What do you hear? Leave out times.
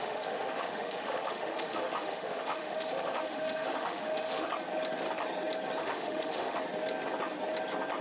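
Power hacksaw cutting through a block of aluminium under coolant.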